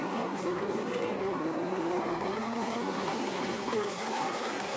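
A field of dirt-track stock cars racing around the oval, their engines running together in a steady, loud drone of several overlapping engine tones.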